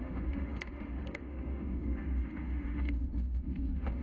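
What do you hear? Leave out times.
Heavy, steady wind rumble on the microphone of an action camera riding on a cyclocross bike at race speed, mixed with tyre noise and frequent clicks and rattles from the bike over the course.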